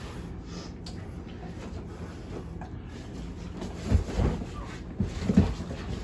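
Bare feet and bodies shuffling and thudding on foam grappling mats, quiet at first, with a few louder thumps in the last two seconds as two people go to the mat.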